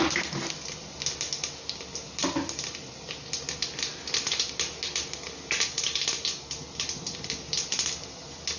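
Cumin seeds spluttering in hot ghee in an aluminium pot: rapid, irregular crackling and popping as the seeds fry for a tempering.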